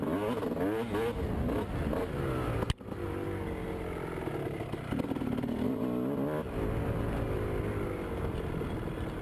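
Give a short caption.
2001 Honda CR250's 250cc two-stroke single-cylinder engine, fitted with a Steahly 10 oz flywheel weight, revving up and down over and over under changing throttle, heard from a helmet camera.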